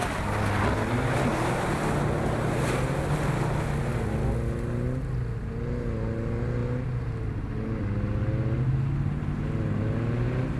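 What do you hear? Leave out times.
Off-road SUV engines running under load, revving up and easing off again and again as they drive through a muddy grass field.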